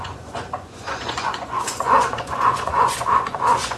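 Cricut Joy cutting machine drawing with its pen: the carriage and roller motors whir faintly in a quick series of short pulses, about three a second in the second half, as the pen writes script lettering.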